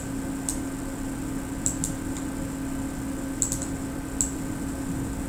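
About six short, sharp computer mouse clicks at irregular spacing, over a faint steady hum.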